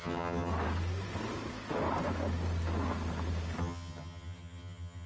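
Lynk & Co 05 SUV's engine straining and its tyres spinning in loose dirt on a steep climb, spraying gravel, in two hard surges that ease off after about four seconds.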